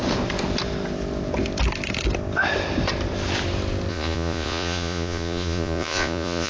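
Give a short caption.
Scattered light clicks and knocks as a mangrove snapper and a fish-measuring ruler are handled on a sit-on-top kayak, over a faint steady low hum.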